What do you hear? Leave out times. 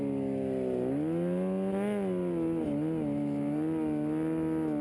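Yamaha snowmobile engine revving up and down continuously while ploughing through deep powder snow, its pitch rising and falling constantly with the throttle.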